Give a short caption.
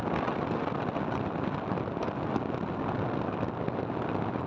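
Steady rush of wind on the microphone and road noise from a motorbike ridden along a paved road, with its engine running underneath.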